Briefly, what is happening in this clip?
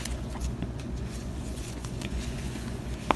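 Hand squeezing and crumbling a dried, powdery slab of Comet and Ajax scouring powder mixed with gym chalk: soft, irregular crunching and crackling as the chalky lumps break apart and fall.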